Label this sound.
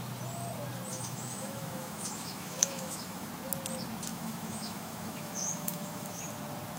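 bird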